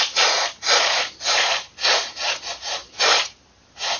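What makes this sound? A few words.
aerosol spray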